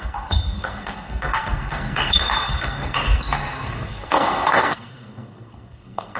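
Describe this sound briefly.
Table tennis rallies: the ball clicking back and forth off the bats and pinging on the table in quick succession, several points with short pauses between them and a few harder hits.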